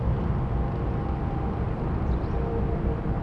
osterfeld: autobahnraststätte - the city, the country & me: motorway service area
truck parking area
the city, the country & me: october 14, 2010
Krauschwitz, Germany